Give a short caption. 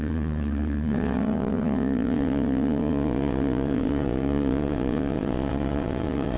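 Can-Am Renegade X mr 1000R ATV's V-twin engine running under way, its pitch rising and falling again and again as the throttle is opened and eased off, over a low rumble of wind on the microphone.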